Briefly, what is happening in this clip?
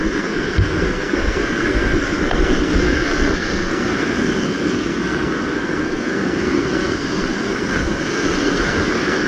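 Whitewater rapids running steadily around a kayak at high flow, heard close up from a camera on the boater.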